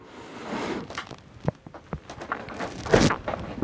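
Home-made lever-arm leather clicker press being hauled down by hand: small knocks and creaks from the mechanism, a louder short rush of noise about three seconds in, then a sharp click near the end as the steel rule die cuts through the leather onto the cutting board.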